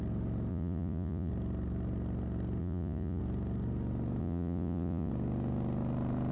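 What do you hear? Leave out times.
Triumph Scrambler 1200 XC's parallel-twin engine running at expressway speed, heard from the rider's seat.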